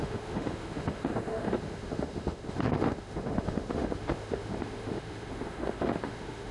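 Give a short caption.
Wind rushing and buffeting against the microphone of a BMW touring motorcycle at road speed, with frequent short gusts over the low, steady hum of the engine.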